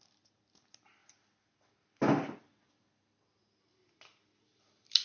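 Pliers clicking and snipping at a pit bike's handlebar kill-switch housing and wire, with a short dull knock about two seconds in and a sharp snap near the end.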